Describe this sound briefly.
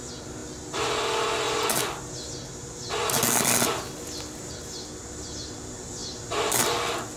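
Wire-feed (MIG) welder arc crackling in five short bursts, tack-welding a thin steel wire frame with the power set to minimum and the wire speed turned down.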